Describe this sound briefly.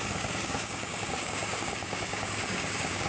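Aster BR 52 live-steam model locomotive running fast on a rolling test stand.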